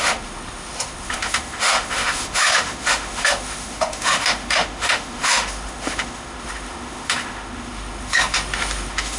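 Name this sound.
scraping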